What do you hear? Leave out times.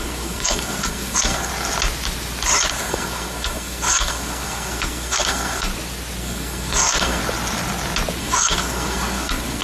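Black rotary desk telephone being dialed.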